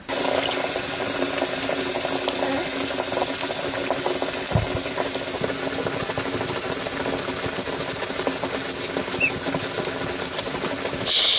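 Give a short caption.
Wheat flatbread deep-frying in hot oil in an iron wok.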